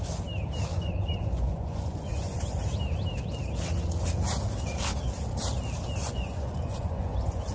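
Footsteps crunching and rustling through dry fallen leaves on grass as a dog and its walker move along. A small bird chirps in quick runs of three or four short falling notes, repeated every second or so.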